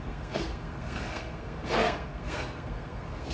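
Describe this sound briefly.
Small plastic scraper spreading drywall joint compound over a wall patch: a series of short scraping strokes.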